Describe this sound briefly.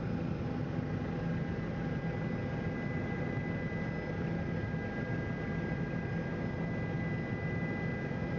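Helicopter in flight, heard from on board: a steady low drone of engine and rotors with a thin, steady high whine over it.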